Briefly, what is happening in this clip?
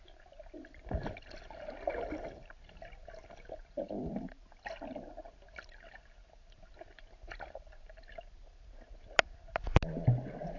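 Muffled underwater sound picked up by a camera submerged in seawater.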